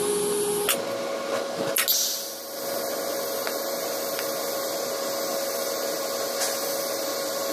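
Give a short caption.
TIG welding of stainless steel pipe: a steady electrical hum with a faint hiss.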